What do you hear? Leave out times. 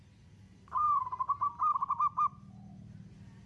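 Zebra dove (local Indonesian perkutut) cooing.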